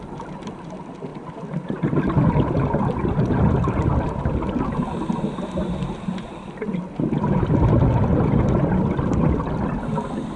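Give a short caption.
Scuba diver breathing through a regulator, heard underwater.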